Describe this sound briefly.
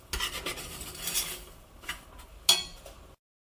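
Kitchen utensil scraping and stirring in a pot of sugar for caramelizing.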